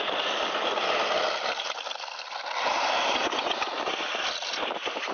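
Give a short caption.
Soviet T-34 tank driving over rough ground, its V-2 V12 diesel running with a dense clatter of steel tracks.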